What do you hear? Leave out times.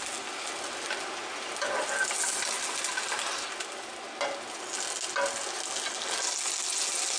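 Egg mixture sizzling in a nonstick frying pan as it is rolled into a Korean rolled omelette, with spatulas scraping and tapping against the pan in scattered sharp clicks.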